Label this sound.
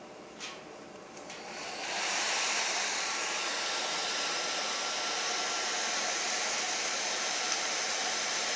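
hair dryer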